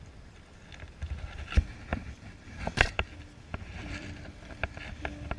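Scattered sharp knocks and clicks from an angler handling a fly rod and gear in a small boat, the loudest about halfway through, over a low wind rumble on the microphone.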